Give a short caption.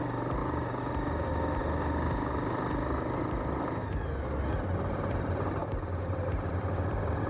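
Motorcycle engine running as the bike is ridden along a dirt track.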